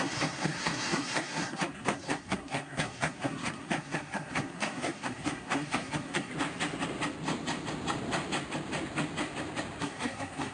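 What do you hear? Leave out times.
GWR 0-6-0 pannier tank steam locomotive working an autotrain.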